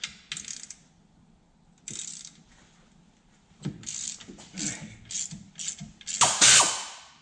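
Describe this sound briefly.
A hand ratchet wrench clicking in short spells on the differential mount bolts, with metal tool handling between.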